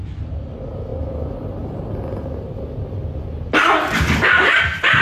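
Small dog barking three times in quick succession near the end, loud and sudden, after a low steady background hum.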